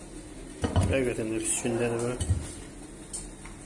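A ceramic plate clattering as a raw whole chicken is handled and shifted on it, with several sharp knocks about one to three seconds in.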